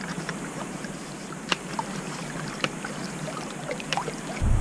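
Lake water lapping gently against shoreline rocks, with scattered small clicks and drips. A low rumble comes in near the end.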